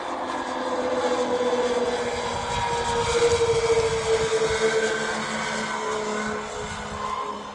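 The two Saito FG-19R3 three-cylinder four-stroke radial gas engines of a radio-controlled B-25 model running in flight, turning three-blade propellers. The sound grows loudest as the plane passes close overhead about three and a half seconds in, then fades as it flies away, the engine pitch slowly falling.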